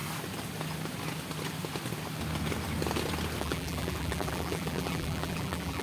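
Rain falling steadily, with many irregular drops tapping on a nylon tent's fabric. A low steady hum comes in about two and a half seconds in.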